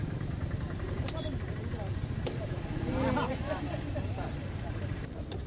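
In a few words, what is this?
street ambience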